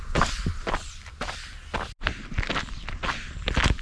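Footsteps of a person walking on gravelly asphalt in 3D-printed flexible TPU mesh shoes, about two steps a second, with a brief dropout just past halfway.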